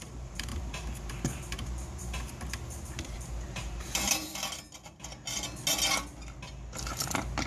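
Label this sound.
desoldering pump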